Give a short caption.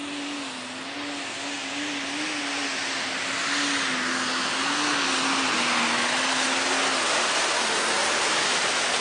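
Multi-turbocharged 540-cubic-inch diesel pulling tractor running flat out under load on a pull, with a high steady turbo whistle above the dense engine noise.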